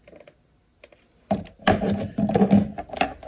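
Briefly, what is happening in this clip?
Scattered clicks and knocks of tools and parts being handled at a workbench.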